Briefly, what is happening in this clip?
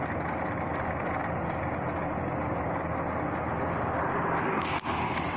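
Bobcat S650 skid-steer loader's diesel engine running hard while its planer attachment mills asphalt: a steady, loud drone of engine and grinding cutter drum.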